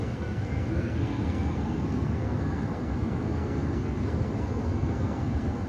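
Jet engines of a Cathay Pacific wide-body twin-jet airliner taxiing across the apron, a steady low rumble.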